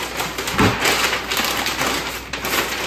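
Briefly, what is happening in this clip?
Pink butcher paper rustling and crinkling as it is folded and tucked around a brisket.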